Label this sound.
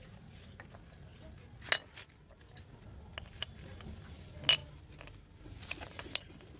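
metal clinking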